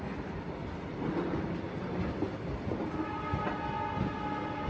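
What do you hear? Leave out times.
Freight train of BCNA covered wagons rolling slowly past, the wheels clattering in a clickety-clack over the rail joints.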